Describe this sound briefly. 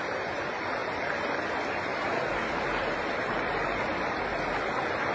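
Shallow river rushing over rocks, a steady, even rush of water.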